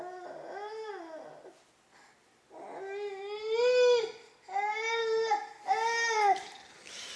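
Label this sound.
baby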